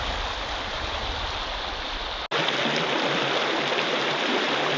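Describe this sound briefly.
Shallow creek running over rocks: a steady rushing of water.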